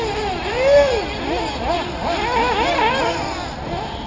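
Several 1/8-scale nitro RC buggy engines revving, high-pitched and overlapping, their pitch rising and falling over and over as the throttles open and close. The loudest single rev comes about a second in.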